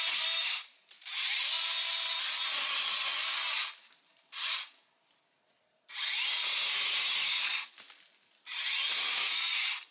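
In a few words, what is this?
pole saw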